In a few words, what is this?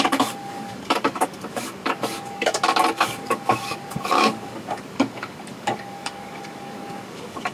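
cordless screwdriver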